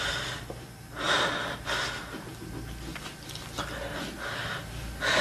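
A man breathing heavily: several separate sharp breaths and gasps, the strongest near the end.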